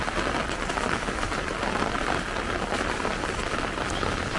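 Steady light rain falling on an umbrella overhead and on a pond: an even hiss made of many small drop ticks.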